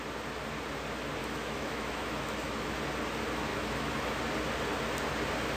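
Steady hiss of microphone background noise that slowly grows louder, with a few faint clicks.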